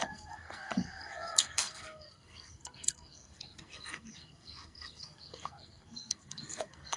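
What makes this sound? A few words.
rooster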